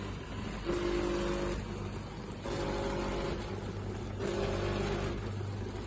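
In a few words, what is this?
packing machine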